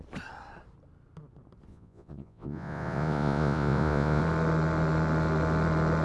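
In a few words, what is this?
outboard motor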